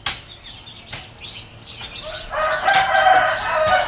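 A rooster crows once, a long call starting about halfway through, over insects chirping in quick, even pulses.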